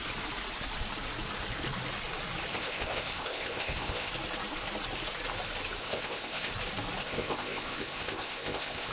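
Steady rushing and trickling of running water, an even hiss without a break.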